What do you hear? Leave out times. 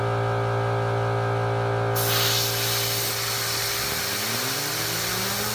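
Air compressor motor running steadily with a loud hum throughout.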